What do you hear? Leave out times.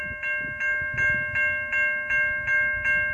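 Railway level-crossing bell ringing steadily in a quick, even rhythm, over the low rumble of a train at the crossing.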